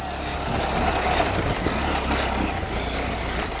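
Motorcycle engine pulling away and running under throttle over a rough, stony dirt trail. It grows louder over the first second and then holds steady.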